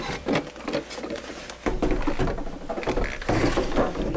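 Clicks and knocks of a Milwaukee M18 Packout radio's hard plastic case being handled. From about two seconds in there is heavier rubbing and bumping as the radio is tipped over on the tabletop, with a sharp click near the end.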